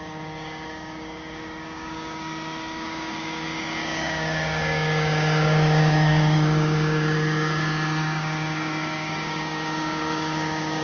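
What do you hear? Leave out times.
Petrol-engined Vario Bell 212 radio-controlled scale helicopter in flight, its engine and rotors running at a steady pitch.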